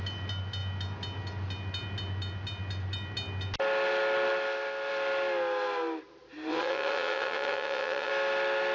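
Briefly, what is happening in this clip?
A train's steady rumbling running noise.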